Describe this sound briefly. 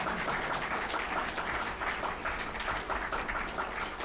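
Audience applauding, many hands clapping at a steady level.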